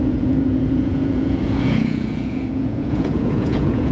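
A Suzuki car's engine and road noise, steady while driving, heard from inside the cabin.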